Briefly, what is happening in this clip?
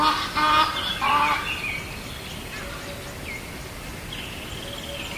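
Birds calling in short, repeated chirping and warbling phrases over a steady background hiss.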